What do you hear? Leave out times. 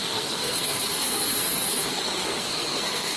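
Steady high-pitched drone of a rainforest insect chorus.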